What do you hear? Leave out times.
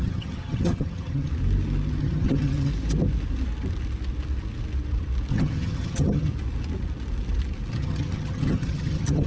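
Car driving in rain, heard inside the cabin: a steady low road and engine rumble, with short sharp taps at irregular intervals.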